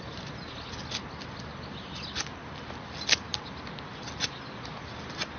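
Plain blade of a Splitman GHK6 multitool whittling a small stick: about ten short, faint shaving scrapes at uneven intervals.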